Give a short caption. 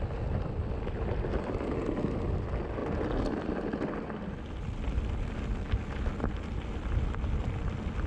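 Mountain bike tyres rolling over a gravel forest track: a steady crunching hiss with many small clicks of grit and stones.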